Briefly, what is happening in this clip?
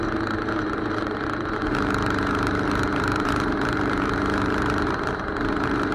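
Motorcycle engine running steadily while riding along at road speed, with a noisy haze under it.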